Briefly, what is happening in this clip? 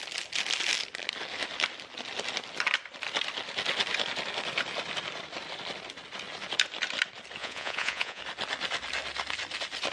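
Crinkling of a foil candy bag as Andes mint crumbles are shaken out of it by hand, a dense run of small crackles and rustles with a couple of brief pauses.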